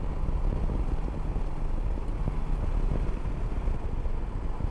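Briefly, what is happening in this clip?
Shineray SHI 175 motorcycle's single-cylinder engine running while riding, with wind rushing over the microphone.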